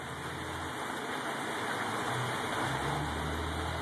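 Hail falling on pavement and parked cars: a dense, steady hiss that grows slowly louder. A car engine hums low underneath as a car drives along the road.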